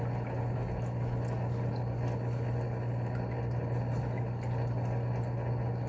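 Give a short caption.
Aquarium equipment running: a steady low hum with water bubbling and trickling, plus a few faint clicks and rustles.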